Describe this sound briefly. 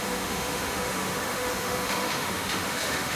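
Automatic horizontal waste paper baler running: a steady hydraulic machinery hum with a few sharp metallic clanks.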